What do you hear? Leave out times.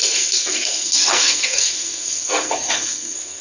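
Chopped onions and green chillies sizzling in hot oil in a kadhai while being fried until browned. A metal slotted spatula scrapes and clinks against the pan at irregular intervals.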